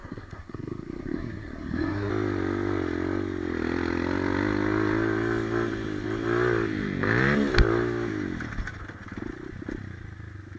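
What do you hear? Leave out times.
Dirt bike engine ridden hard, revving up and dropping back over and over as the throttle is worked. It falls away to quieter running in a couple of places.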